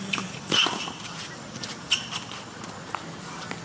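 Tennis rally on a hard court: racquets striking the ball back and forth, with ball bounces and shoe squeaks between the hits. The loudest strike comes just under a second in, with lighter knocks through the rest.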